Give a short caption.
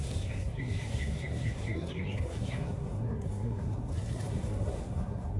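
Dry sand-cement and dirt crumbles pouring from a hand onto a gritty pile, with faint crackling as the grains and crumbs land, over a steady low rumble.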